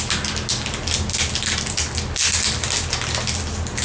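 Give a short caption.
Crinkling of small plastic candy wrappers being torn open by hand, a run of irregular sharp crackles.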